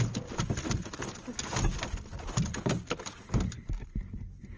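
A quick, irregular run of knocks and thumps on a small outrigger boat, stopping about four seconds in.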